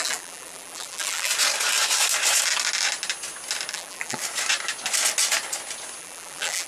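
Scratchy rustling and small clicks as a stiff wire is pushed through and worked in a small piece of polystyrene foam: a long scratchy stretch early on, then scattered clicks and short scrapes, with one brief scrape near the end.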